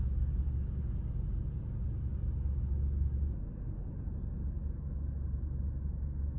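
Low, steady rumble of a car heard from inside the cabin. The deepest part of the hum drops away about three seconds in.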